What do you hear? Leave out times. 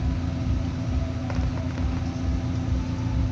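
Distant fireworks display: a steady low rumble and hum with scattered sharp reports.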